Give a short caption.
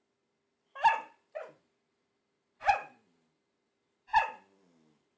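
A Miniature Pinscher barking in short, sharp barks.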